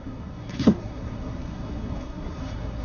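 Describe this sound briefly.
Large kitchen knife cutting down through a stack of red bell pepper slices onto a plastic cutting board.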